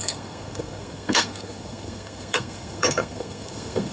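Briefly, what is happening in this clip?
Small, sharp metallic clicks and taps from an American 1100 padlock's brass cylinder, its plug, pins and springs being handled.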